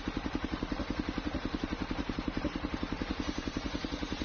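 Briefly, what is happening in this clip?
Engine of a mobile circular sawmill running steadily with a fast, even chug.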